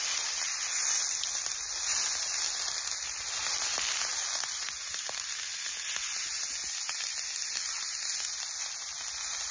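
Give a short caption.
Food frying in a cast iron skillet: a steady sizzling hiss with scattered small crackles.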